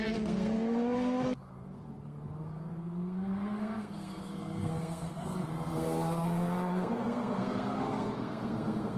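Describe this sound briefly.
Subaru Impreza WRX STI's turbocharged flat-four engine revving hard, its pitch climbing and dropping again and again as the car is driven through the gears at racing pace.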